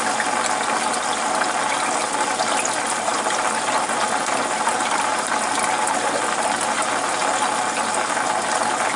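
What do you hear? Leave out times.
Aquarium water filter running: a steady trickle and splash of water with dense fine crackling, unchanging throughout.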